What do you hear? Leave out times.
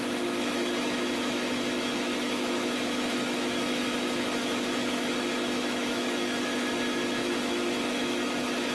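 Vutek UV-curable flatbed printer running while it prints onto a rigid board: a steady mechanical hum with several constant tones over a hiss, unchanging throughout.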